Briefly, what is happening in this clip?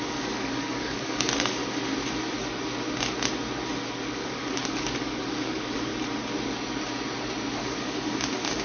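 Solid-state Tesla coil running continuously at about 4.5 MHz with its plasma flame lit: a steady low electrical hum with a faint hiss, and occasional soft crackles scattered through.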